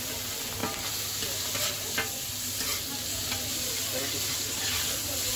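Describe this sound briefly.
Tandoori chicken filling sizzling on a hot flat-top griddle while a metal scraper chops and scrapes it. Irregular sharp clicks of the blade striking the plate sound over a steady hiss.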